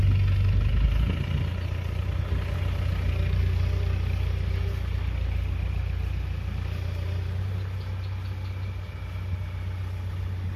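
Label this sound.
diesel engine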